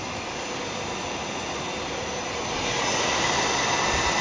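Allis-Chalmers 15 HP three-phase electric motor running with no load at 60 Hz. It gives a steady hum and whine, and its freshly greased bearing sounds good. The sound gets louder about three seconds in.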